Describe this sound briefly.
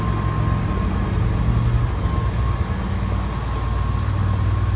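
Farmall 856 tractor's six-cylinder diesel engine running steadily.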